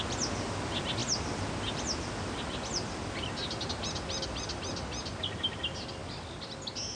Poznan, balcony - night bird conversation
two birds engrossed in conversation late at night. the pattern very intricate, almost without repetitions. lots of hiss due to high amp gain unfortunately choking the space that was present.
25 May 2014, ~03:00